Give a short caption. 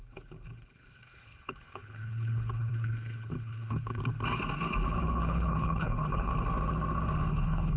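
Off-road motorcycle engine heard from the bike itself.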